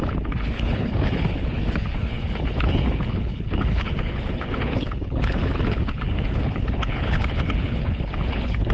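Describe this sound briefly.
A mountain bike riding down a dirt trail: wind buffeting the microphone over a steady rumble of tyres on the ground, with the bike rattling in many quick knocks.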